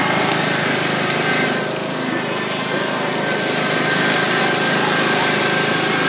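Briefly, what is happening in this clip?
Riding lawn mower's engine running steadily while the mower is driven along.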